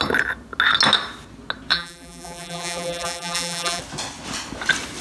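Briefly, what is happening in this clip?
Small metal knocks and clinks from a Mercury WMC outboard carburetor and its float bowl being handled and pulled apart.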